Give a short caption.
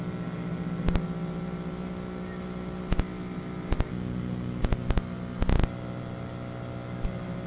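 Steady electrical mains hum with many overtones, broken by scattered sharp clicks of static.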